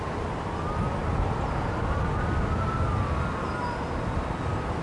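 Emergency-vehicle siren wailing, its pitch slowly rising and falling, over a steady low rumble.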